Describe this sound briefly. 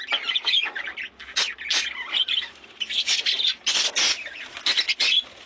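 A flock of budgerigars chattering.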